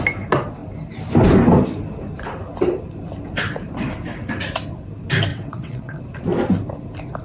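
A toddler eating spaghetti: a fork scraping and clicking against a bowl, with chewing and slurping up noodles. A louder knock comes about a second in.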